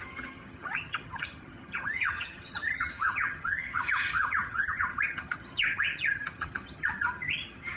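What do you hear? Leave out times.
Superb lyrebird singing a long, varied run of loud whistled phrases that seem able to come from another direction.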